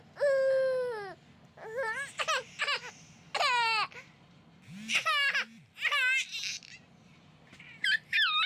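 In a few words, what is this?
baby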